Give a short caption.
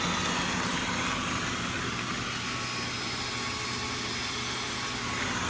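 Shop vac running steadily, pulling air through a PVC T adapter around a drill-press case trimmer, with a steady motor hum underneath.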